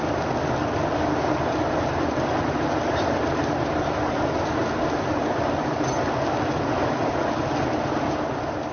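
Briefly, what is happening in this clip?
Steady roar of a Boeing 737-800 in cruise heard inside the cabin, engines and airflow.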